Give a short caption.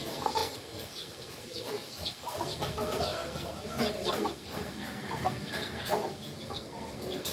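Chickens clucking among many small birds chirping quickly and high.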